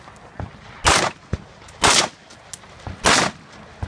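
Rifle shots fired one at a time, four loud cracks about a second apart, with fainter sharp cracks between them: a competitor's string of fire on a practical-shooting stage.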